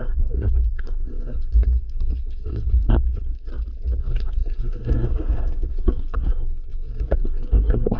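Water sloshing and splashing over an action camera held at the sea surface: a heavy low rumble with scattered crackly clicks as the camera dips under and breaks the surface.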